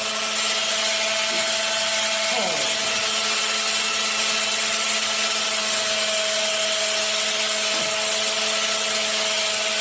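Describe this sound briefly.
Corded electric power tool, the 'saw' used as a hair cutter, running steadily as it is worked through a man's hair: a constant motor whine over an even hiss.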